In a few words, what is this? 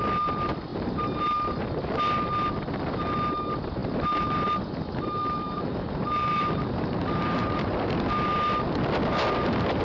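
reversing alarm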